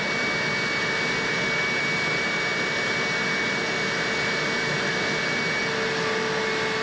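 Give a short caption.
Hoover upholstery shampooer running steadily, its motor drawing suction through the hand tool as the tool is worked across a fabric couch cushion.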